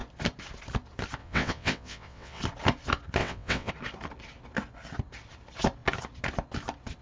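A deck of tarot cards shuffled by hand: a run of irregular, sharp card snaps and slides, a few a second.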